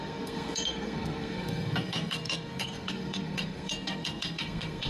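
Steel chipping hammer tapping slag off a fresh stick-weld bead: light, sharp metallic clinks, a couple about a second in, then a quick run of several taps a second from about two seconds in.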